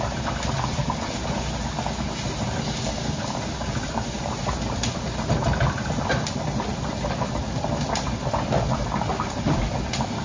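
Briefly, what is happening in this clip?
Pot of potatoes boiling on an electric stove, a steady bubbling hiss.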